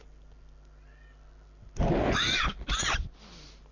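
An animal's drawn-out call, wavering up and down in pitch, about halfway through, followed at once by a shorter, weaker one.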